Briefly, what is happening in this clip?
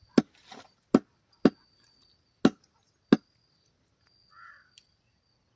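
A heavy curved butcher's knife chopping chicken offal on a wooden chopping block.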